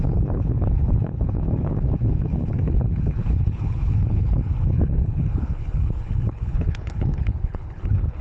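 Heavy wind buffeting the microphone of a gravel bike in motion, with steady rumble and scattered clicks and rattles from the bike running over the rough dirt surface.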